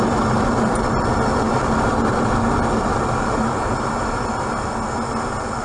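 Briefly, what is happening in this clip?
Propane burner flame and gas flow making a steady rushing sound. It fades gradually as the inlet gas pressure is throttled down toward almost nothing.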